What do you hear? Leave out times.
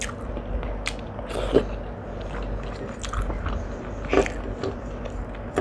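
A person eating: biting and chewing food with wet mouth sounds, and sharper crunches or clicks standing out several times.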